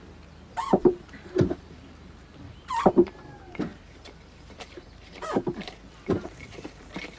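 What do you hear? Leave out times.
Short, scattered farmyard animal calls.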